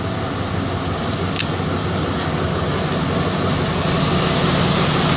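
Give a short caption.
Diesel locomotive of a State Railway of Thailand express train approaching and pulling into the station, its engine and the rolling train growing steadily louder.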